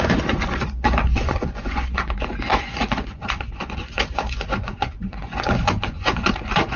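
A plastic-and-cardboard blister pack of pens being torn open and crinkled by hand: a run of irregular crackles and snaps, with one sharper snap about two and a half seconds in.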